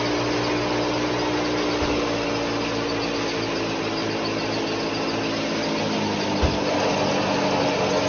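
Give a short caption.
Small motors of a miniature model tractor and wheat thresher running with a steady multi-tone mechanical whine.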